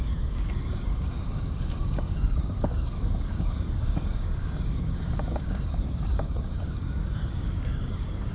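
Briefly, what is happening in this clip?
Wind buffeting the microphone as a steady low rumble, with a few faint ticks from a spinning reel as its handle is wound to retrieve the line.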